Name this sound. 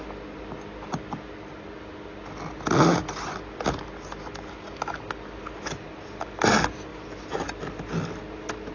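sandpaper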